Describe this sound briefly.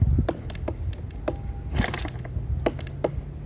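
A Saito FA-180 four-stroke model airplane engine, converted to gasoline spark ignition, being turned over by flipping its propeller by hand without catching.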